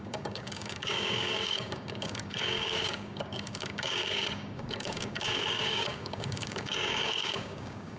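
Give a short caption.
Red rotary-dial telephone being dialed.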